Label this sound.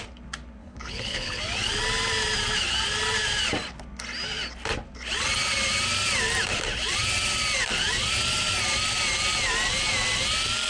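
power drill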